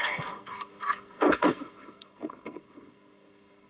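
A paintbrush stroking a weathering wash along the edge of a plastic model wagon body, a soft scratchy brushing, followed about one and a half seconds in by two quick light clicks and a few faint ticks of handling.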